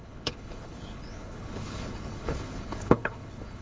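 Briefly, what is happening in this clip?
A few light knocks and clicks of small objects being handled at a table.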